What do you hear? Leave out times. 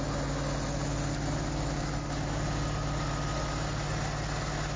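Fiat 640 tractor's four-cylinder diesel engine running steadily.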